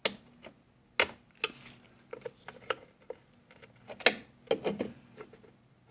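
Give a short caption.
Screwdriver and metal spring clips clicking, scraping and knocking irregularly against the outboard's front panel tabs as the rusted retaining clips are pushed in and resist coming out. A faint steady low hum runs underneath.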